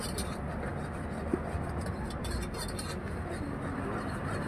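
Steady low background rumble, with a few light clicks and scrapes of a metal serving spoon against a plastic bowl as topping is scooped and spooned onto nachos.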